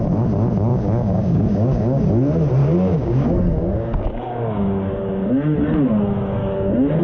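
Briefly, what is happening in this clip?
1990 Kawasaki JS550SX stand-up jet ski's two-stroke twin running hard through a Coffman's half-pipe exhaust, its pitch wavering constantly.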